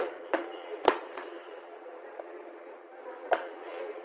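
Sharp plastic clicks and knocks from a mini handheld vegetable chopper's bowl and lid being handled: three in quick succession in the first second or so, and one more near the end.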